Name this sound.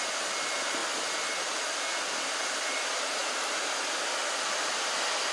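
freight train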